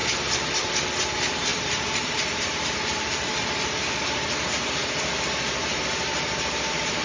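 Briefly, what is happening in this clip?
Bottle-cap compression moulding line running: a steady mechanical din with a motor hum and whine.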